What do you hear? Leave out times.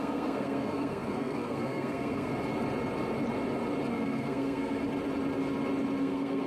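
Electric meat grinder fitted with a sausage-stuffing tube, running steadily under load with a constant motor hum as sucuk mince is pushed through it into beef casing.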